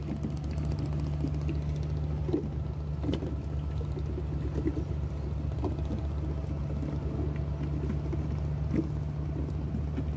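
A fishing boat's engine running steadily with an unchanging low hum, with water rushing along the hull as the boat moves through the sea.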